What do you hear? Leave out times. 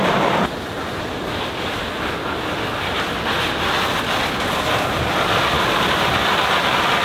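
Steady rushing of wind on the microphone while riding electric fat-tyre bikes through snow, with the wide tyres churning the snow.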